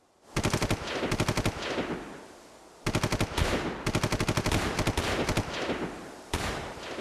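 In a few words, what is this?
gunfire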